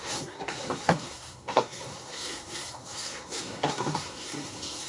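Hands kneading a minced-meat köfte mixture in a plastic basin: a string of short, irregular soft sounds as the meat is squeezed and pressed.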